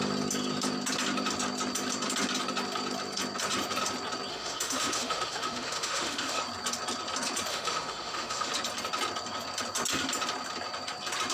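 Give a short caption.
Chain-driven motorized rotisserie turning its spits, the roller chain and sprockets clicking and rattling steadily over a constant mechanical hum.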